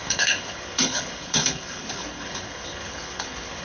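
Metal kitchen tongs and boiled quail eggs clicking against a ceramic bowl as the eggs are lifted from the pot and set down: a quick cluster of clicks near the start, single clicks about one and one and a half seconds in, and another pair near the end.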